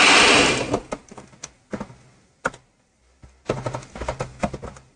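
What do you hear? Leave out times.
Computer keyboard typing.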